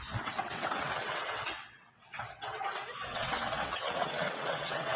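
Car engine running as an SUV with a wheel clamp locked on its front wheel is driven, with steady high-pitched noise over it. There is a short knock at the start and a brief drop in level about two seconds in.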